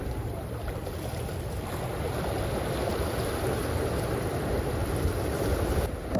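Steady wind noise buffeting the microphone over small waves washing in on the shallow shoreline.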